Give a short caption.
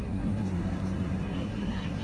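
A vehicle engine running with a steady low hum, while small birds chirp again and again over it.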